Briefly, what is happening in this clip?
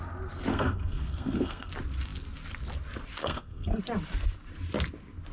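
Scattered knocks, clicks and scrapes of stones and earth being worked by hand and shovel.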